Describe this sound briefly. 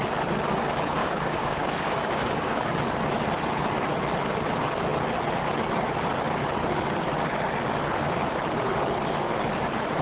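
Bulk bag unloader machinery running: a steady, loud mechanical rush of noise.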